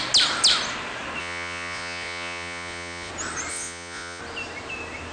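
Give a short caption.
Songbirds singing in woodland.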